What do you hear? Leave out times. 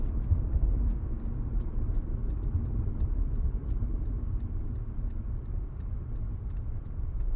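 Road and engine noise of a moving car, heard from inside the cabin.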